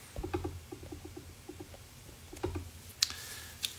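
Handling noise close to the microphone: two soft thumps with a quick run of light clicks or taps between them, then two short sharp ticks near the end.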